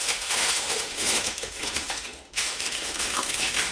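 Crinkling of a packaged cookie's wrapper being handled and opened, a run of small crackles with a brief pause about two and a half seconds in.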